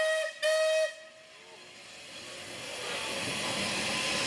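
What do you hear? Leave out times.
Bulleid West Country class steam locomotive 34092 City of Wells hissing steadily as it pulls away, with a run of sharp exhaust beats.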